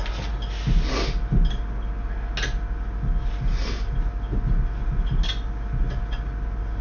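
Scattered light clicks and taps of small parts and tools being handled while assembling a 3D printer, with two longer rustling sounds, over a steady low hum.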